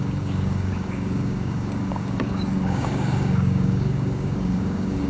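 A steady low motor hum, like an engine running nearby. A single sharp click comes about two seconds in, and a brief rustle follows soon after.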